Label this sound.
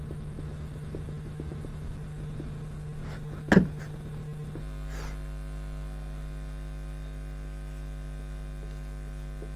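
mains hum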